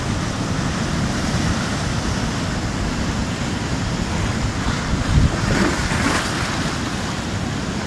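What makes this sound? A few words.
ocean surf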